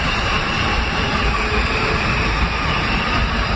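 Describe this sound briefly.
R160 New York City subway train running away from the platform.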